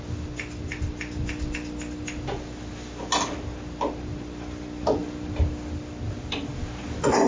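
Grooming shears snipping through dog hair: a quick run of light clicks, several a second, then scattered single snips. A brief louder scrape comes near the end.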